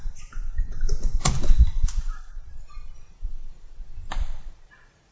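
Typing on a computer keyboard: irregular runs of keystrokes that thin out to a few separate clicks over the last few seconds, over a steady low hum.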